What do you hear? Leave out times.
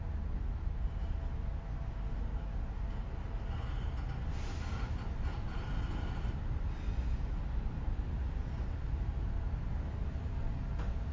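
Steady low rumble of a locomotive-hauled passenger train.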